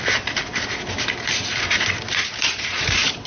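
Patterned paper strips sliding and rustling against black cardstock as hands position and press them down, with two sharp clicks a little under two and a half seconds in.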